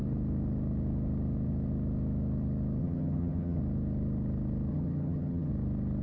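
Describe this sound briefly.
Triumph Scrambler 1200 XC's parallel-twin engine running steadily under way, loud and close.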